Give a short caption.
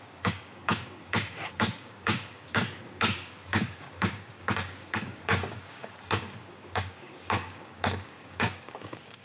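Machete chopping green wooden poles.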